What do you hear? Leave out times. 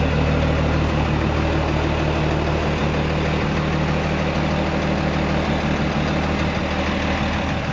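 Diesel engine of a Bronto Skylift aerial-platform fire truck idling steadily, at an unchanging speed.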